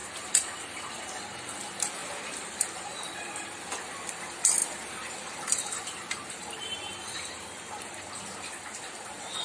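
Marinated chicken pieces sliding wet from a steel bowl into a hot pan of fried onions and capsicum, with the liquid marinade scraped in after them. A steady sizzle runs underneath, broken by a few sharp clicks of the bowl and spoon against the pan.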